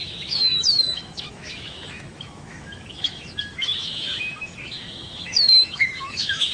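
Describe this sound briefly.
A flock of small songbirds chirping around a seed feeder: many short, high chirps and hooked, downward-sweeping calls overlapping almost without a break.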